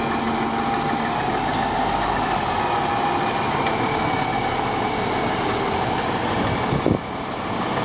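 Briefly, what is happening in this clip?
Fire engine's diesel engine running steadily.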